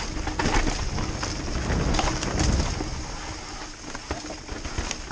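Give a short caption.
Mountain bike descending a rocky dirt forest trail: steady rumble of tyres and wind on the camera, with frequent sharp knocks and rattles from the bike over rocks and roots.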